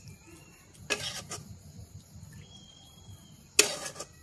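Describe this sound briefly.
Metal spatula knocking and scraping against a pan and plate as cooked curry is served out.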